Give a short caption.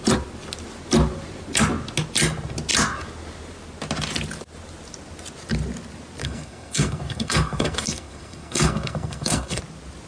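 Slime being played with by hand. First come sparse sticky pops and clicks as fingers press into clear jelly slime.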